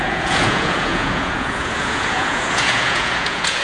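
Ice hockey play in an arena: the steady scraping hiss of skates on the ice, broken by several sharp clacks of sticks and puck, about half a second in and again near the end.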